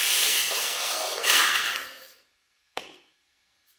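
Battery-and-neodymium-magnet electromagnetic train rasping through a bare copper wire coil, a loud hiss that swells twice and dies away after about two and a half seconds. A single sharp click follows about three seconds in.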